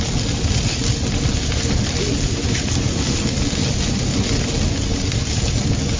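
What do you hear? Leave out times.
Wood fire burning in a fireplace: a steady hiss of flames with frequent small crackles and pops from the logs.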